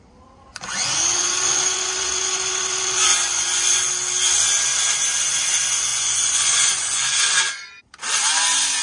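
A DeWalt cordless circular saw starts about half a second in and cuts through a wooden 2x4 for roughly seven seconds, with a steady motor whine. It stops briefly, then starts again for another cut near the end.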